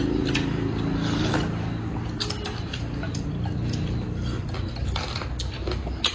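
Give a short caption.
Spoons and chopsticks clicking irregularly against bowls during a meal, over a low steady hum.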